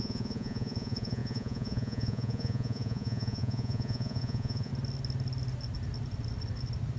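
An engine idling steadily, its low hum dropping away about five and a half seconds in, with a thin, steady high-pitched whine running alongside.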